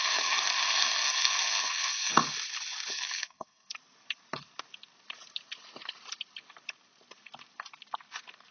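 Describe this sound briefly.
Catfish fillet frying in a skillet. A few clicks and knocks of handling.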